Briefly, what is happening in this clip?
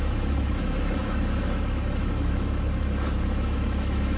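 Small towboat's engine running steadily under load while towing, heard as a low rumble with wind and water noise.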